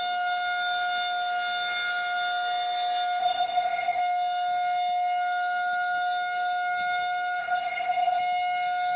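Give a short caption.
Federal Signal 2001 rotating outdoor warning siren sounding a steady alert tone: one held pitch that never glides, rising and falling slightly in loudness as the horn turns on its pole.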